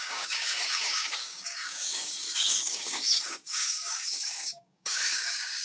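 Compressed air hissing steadily from a dental air syringe, blown over a dog's teeth to dry off leftover fluoride foam. The hiss dips briefly about three and a half seconds in, stops for a moment just before five seconds, then starts again.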